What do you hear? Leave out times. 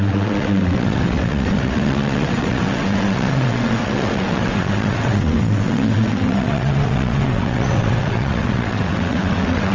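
Slow-moving road traffic of car-carrier trucks and cars, several engines running and pulling away in turn with their pitch rising and falling.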